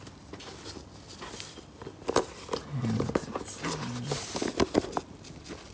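Hands handling a Louis Vuitton coated-canvas zip pouch with cow leather trim: soft rustling of the fabric and lining, with a few sharp clicks from the metal zipper and hardware, the loudest about halfway through and two more close together near the end.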